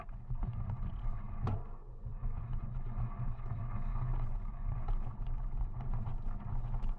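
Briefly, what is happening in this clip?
Mountain bike riding fast down a dirt trail: a steady low rumble of tyres on dirt and air rushing past, broken by frequent sharp knocks and rattles of the bike's chain and frame over bumps.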